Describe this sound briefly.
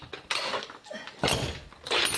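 Corded electric jackhammer breaking up a concrete floor slab: a few short bursts.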